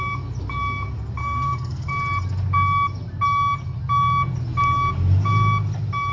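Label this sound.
dump truck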